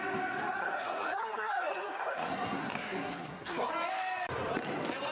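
A basketball dribbled on a gym's hardwood floor, with short rising-and-falling sneaker squeaks and voices in the hall.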